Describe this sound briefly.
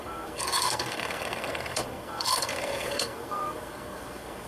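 Rotary dial of a vintage Western Electric desk telephone being wound and released for several digits in a row, each return a short whirr with clicks, as the phone dials out in a working test. Before the dialling, a few sharp knocks and clicks from the handset being lifted and handled.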